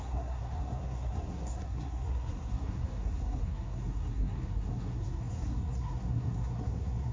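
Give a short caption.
Dubai Metro train running along elevated track, heard from inside the car: a steady low rumble of wheels on rail with a faint steady whine and a few light clicks.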